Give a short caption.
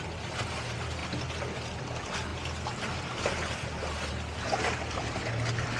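Towboat's outboard engines running steadily with a low hum while towing a boat lashed alongside, with water splashing and trickling between the two hulls.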